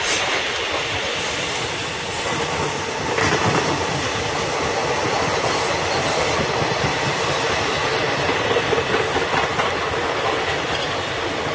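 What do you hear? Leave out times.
Indian Railways ICF passenger coaches rolling past at speed: a steady rumble of steel wheels on rail, with sharp clacks as the wheels cross rail joints.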